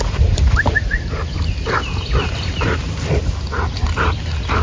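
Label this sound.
dog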